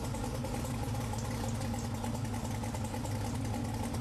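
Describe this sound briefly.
Supercharged 427 ci LS V8 idling steadily, with a steady high-pitched whine over the low exhaust note.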